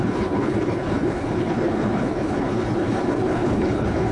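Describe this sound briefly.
Home-built Bedini SG monopole pulse motor, made from a ceiling fan, running steadily at about 5 volts: a rapid, even pulsing hum from the spinning rotor and the pulsed coil.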